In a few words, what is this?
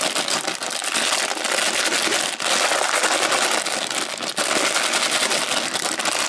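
plastic packaging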